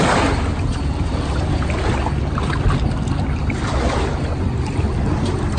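Kawasaki STX-15F jet ski's engine idling low and steady at the water's edge, with water washing around it; a short whoosh near the start and another about four seconds in.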